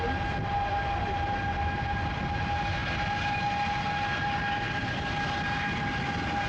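Boeing 777-200ER's jet engines running at power during its take-off run: a steady high whine over a low rumble.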